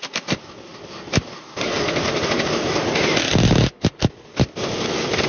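DeWalt cordless impact driver driving long screws into a wooden frame, in several short runs with a few single clicks between them.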